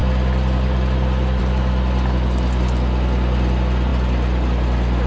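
Diesel engine idling steadily at a constant speed, the engine of the loader holding the hoisted engine.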